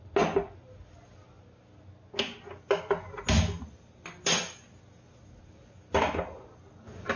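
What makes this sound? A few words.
gas lighter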